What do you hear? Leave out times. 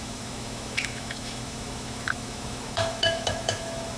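Eggs being tapped and cracked against the rim of a ceramic mixing bowl.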